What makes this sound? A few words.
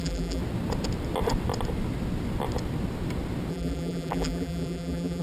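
fishing reel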